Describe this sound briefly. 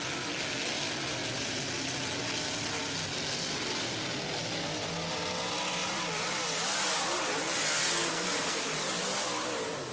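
Several dirt-track modified race cars' engines running together on the track, their pitch rising and falling as the drivers get on and off the throttle.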